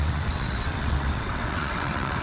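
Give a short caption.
Steady outdoor ambience by a lake: a constant low rumble and hiss.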